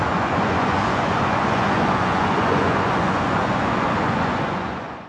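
Steady rushing background noise, even and without any tone, that fades out near the end.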